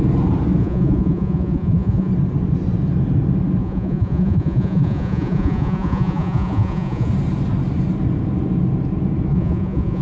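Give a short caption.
A petrol car's engine and its tyres on a wet road, heard from inside the cabin: a steady low drone while driving slowly through town.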